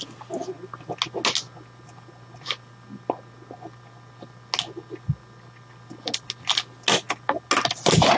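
Computer keyboard and mouse clicks: scattered single taps at first, then a quicker run of taps from about six seconds in.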